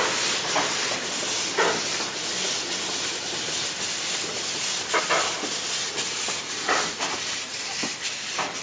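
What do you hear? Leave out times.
Narrow-gauge Vale of Rheidol 2-6-2 tank steam locomotive moving slowly with its cylinder drain cocks open: a steady hiss of steam that grows louder. Scattered clanks and knocks come through it.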